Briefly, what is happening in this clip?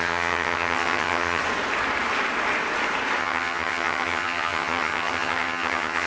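Audience applauding steadily, a dense and even clapping.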